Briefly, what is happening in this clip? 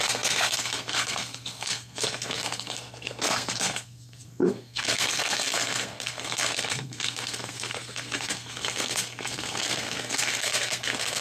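Wrapping paper crinkling and rustling as it is handled and folded around a present, in irregular bursts with short pauses and a few sharp crackles.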